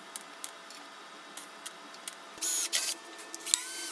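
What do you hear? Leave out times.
TIG tack welding on a square-tube steel box: scattered sharp clicks and ticks.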